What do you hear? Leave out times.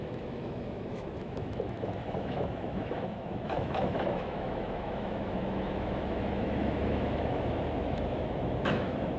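Diesel shunting locomotive of a works railway running with a steady low rumble, with several sharp metal clanks from the coil-loading yard.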